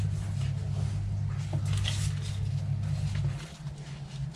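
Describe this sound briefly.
Light clicks and ticks of small plastic RC car parts and screws being handled during reassembly of a differential.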